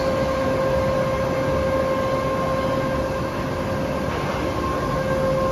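Factory machining-line machinery running: a steady mechanical drone with a constant mid-pitched whine and a fainter higher whine above it.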